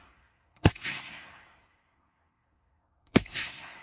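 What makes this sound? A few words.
rifle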